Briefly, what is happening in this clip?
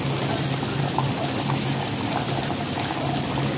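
Fish curry bubbling as it simmers in a pan: faint, irregular pops of bursting bubbles over a low steady hum.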